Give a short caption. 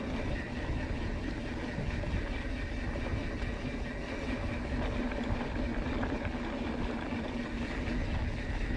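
Riding noise from a Scott Spark RC full-suspension cross-country mountain bike on a dry, dusty trail, picked up by an action camera: a steady rumble of tyres over the ground with the bike rattling.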